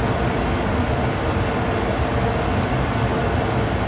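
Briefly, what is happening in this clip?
Steady cockpit noise of a Boeing 737-800 full flight simulator on final approach under autopilot: an even low engine and airflow rumble, with faint, irregular short high pips.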